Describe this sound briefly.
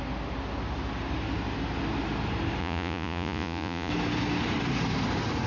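Fire trucks driving past on an emergency run.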